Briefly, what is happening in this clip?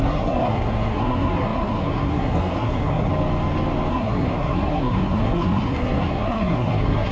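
Fendt 828 Vario tractor's six-cylinder diesel running steadily under load, heard from inside the cab: an even drone with a faint steady high whine over it.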